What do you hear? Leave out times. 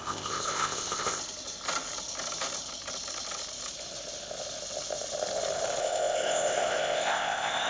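Bosch Tassimo pod coffee machine brewing: its pump runs with a buzzing rattle as it forces hot water through the coffee T-disc into the cup.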